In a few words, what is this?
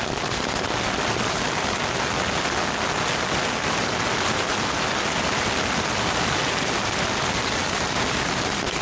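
rain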